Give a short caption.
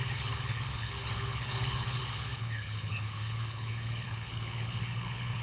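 Kubota L5018 tractor's diesel engine running steadily under load, driving a rotary tiller in first gear through grassy ground.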